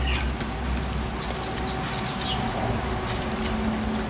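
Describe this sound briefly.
Close-up eating sounds: noodles slurped from a bowl and chewed, with many wet mouth clicks and short squeaky slurps. A low steady hum runs underneath.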